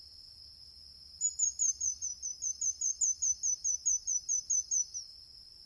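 Pin-tailed manakin singing: a run of about twenty short, high, down-slurred notes at about five a second, starting about one and a half seconds in and stopping about five seconds in. A steady high insect drone runs underneath.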